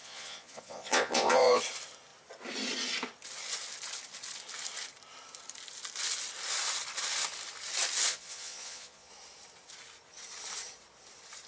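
Plastic bag and oiled grease-proof paper crinkling and rustling in irregular spells as a forged connecting rod is unwrapped from its packaging.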